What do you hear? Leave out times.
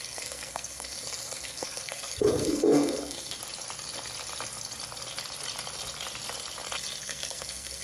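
A shrimp omelette frying gently in a nonstick pan with a faint, steady sizzle. A spoon and spatula against the pan add occasional light clicks.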